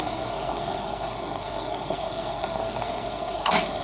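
Cream sauce with chanterelle mushrooms simmering in a frying pan, a faint steady bubbling sizzle. A short louder noise comes near the end.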